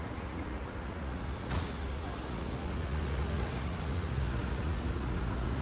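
Street traffic: a steady low rumble of cars and engines, with a single sharp click a little under two seconds in.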